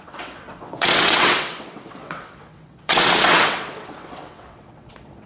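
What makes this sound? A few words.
gel blaster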